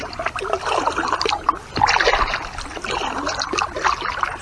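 Kayak paddle strokes: the blades dip and pull through calm water, with an irregular patter of splashes and drips and one louder knock about two seconds in.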